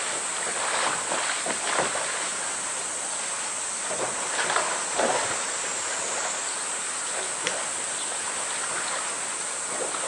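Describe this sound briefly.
Polar bear shoving a blue plastic drum along wet concrete and into the pool.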